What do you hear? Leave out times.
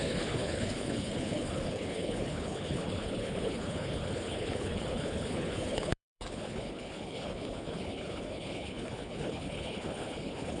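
Mountain torrent rushing over boulders through a narrow rock gorge: a steady whitewater rush.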